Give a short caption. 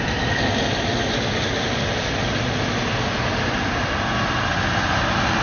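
Diesel railcar engine running as a KiHa 183 train moves past.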